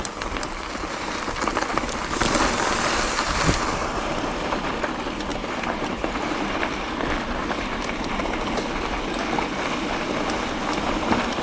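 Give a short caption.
Wind rushing and buffeting across the microphone: a steady noise that swells and eases, with a few small clicks.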